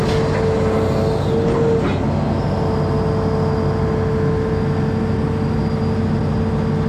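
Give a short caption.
Hitachi Zaxis amphibious excavator's diesel engine running under load, with a steady high whine that breaks off now and then.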